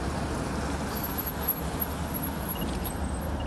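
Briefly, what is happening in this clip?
Steady roar of heavy multi-lane highway traffic passing close by.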